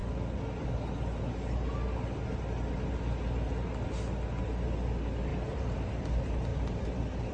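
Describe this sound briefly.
Steady low background rumble with a faint hiss over it, without clear events.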